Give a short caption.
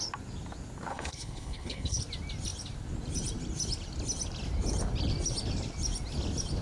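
Small birds chirping, many short high calls repeating over a steady low rumble of outdoor noise.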